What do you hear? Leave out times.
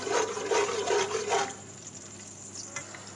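Plastic spatula stirring and scraping chopped food as it fries in hot oil in a metal pot, with a sizzle underneath.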